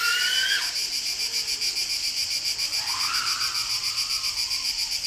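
Insects chirping in a fast, steady pulse, with the faint whine of the Axisflying Manta 3.6-inch FPV quadcopter's motors rising and falling in pitch.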